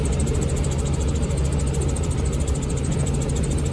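Steady drone of a Robinson R44 Raven II helicopter in flight, its six-cylinder Lycoming piston engine and rotors heard from inside the cabin.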